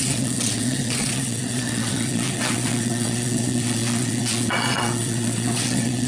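A few light clinks and knocks of kitchenware, a small cluster about four and a half seconds in, over a steady low hum.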